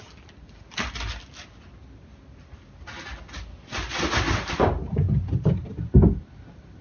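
Cats scuffling through crumpled paper: several bursts of rustling and scraping, then a dull thump about six seconds in.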